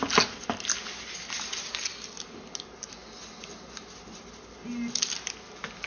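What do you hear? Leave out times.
Clear plastic wrap around a smartphone crinkling and rustling as hands handle and turn the phone over.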